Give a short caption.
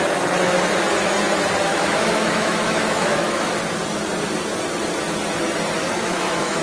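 Small quadrotor propellers whirring: a steady, loud hiss with a faint hum whose pitch wavers slightly as the rotors change speed.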